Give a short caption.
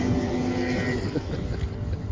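Snowmobile engine running at speed as the sled passes close by.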